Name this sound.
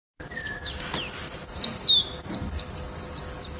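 marmoset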